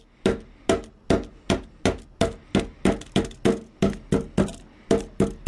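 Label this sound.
hammer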